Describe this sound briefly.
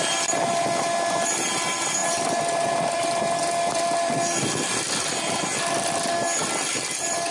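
Burt wood lathe running with a gouge cutting into a spinning log blank: a steady machine whine under the noisy scraping of the tool on the wood.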